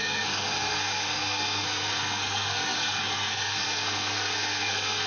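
CNC router spindle running steadily as its thin engraving bit cuts a white foam cylinder turning on the rotary axis. It gives an even, unbroken whir with a low hum underneath.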